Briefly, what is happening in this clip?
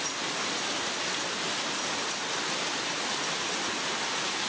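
Steady rain, an even hiss that runs on without a break.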